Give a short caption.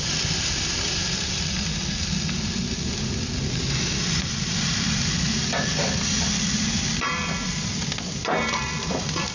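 Raw chicken drumsticks sizzling as they are laid skin side down on the hot grates of a charcoal grill. Metal tongs clink now and then, a few of the clinks ringing briefly.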